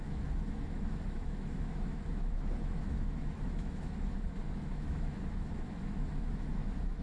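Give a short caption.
Steady low rumble inside the cabin of a Boeing 787-8 taxiing on the ground after landing, its Rolls-Royce Trent 1000 engines running at idle, with a constant low hum underneath and no sudden events.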